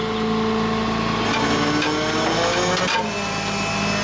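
Flatbed tow truck's engine running with the PTO engaged, driving the hydraulics as the bed is raised: a steady mechanical hum with a few sharp clicks and short rising tones midway.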